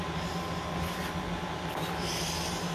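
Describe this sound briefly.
A person's breathing close to the microphone over a steady low room hum.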